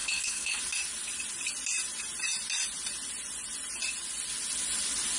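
A spoon clicking and scraping against a plate as spices are knocked off it into a pan, over a steady low sizzle of tomatoes cooking in oil. The clicks stop about two and a half seconds in, leaving only the sizzle.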